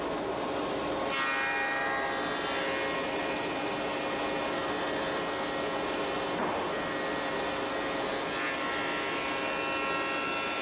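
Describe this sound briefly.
Combination planer-thicknesser running as a rough-sawn tulipwood board feeds through the thicknesser and is planed to thickness.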